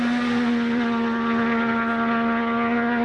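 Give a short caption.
Three racing motorcycles pass at flat-out speed.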